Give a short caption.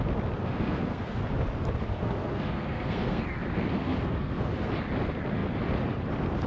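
Loud, steady wind buffeting on the microphone of a moving GoPro Hero 7 Black action camera.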